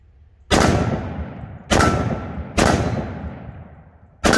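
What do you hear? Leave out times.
Five unevenly spaced shots from a Ruger SFAR .308 semi-automatic rifle with a muzzle brake, firing 7.62 NATO M80 ball. Each report trails off in a long echo, and after several hits a faint ring comes from the steel target plates.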